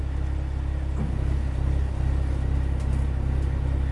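A truck's diesel engine running steadily, a low, evenly pulsing engine note, with a few faint ticks over it.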